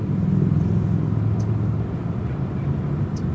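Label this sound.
duck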